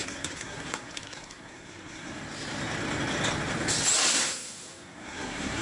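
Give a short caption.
Semi truck's diesel engine running at low speed as the truck creeps forward, its level rising and falling, with several short air-brake hisses.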